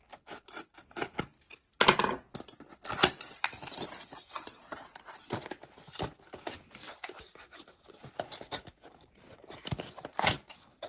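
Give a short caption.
Clear plastic packaging bag crinkling and tearing as a small product box is unwrapped by hand.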